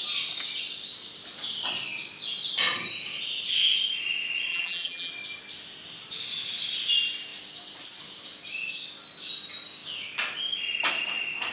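Small birds chirping and twittering continuously in quick, high notes. About seven and a half seconds in there is a single short, sharp hissing scrape, the loudest sound.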